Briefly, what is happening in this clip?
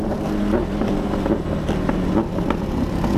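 Motorcycle engine running at road speed, heard from the rider's seat.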